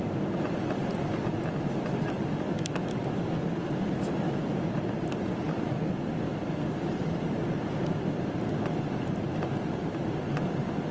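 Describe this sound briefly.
Steady cabin noise of a Boeing 747-8i climbing after takeoff: the even roar of its GEnx turbofans and the air rushing past the fuselage, heard from a window seat over the wing. A few faint ticks sound here and there.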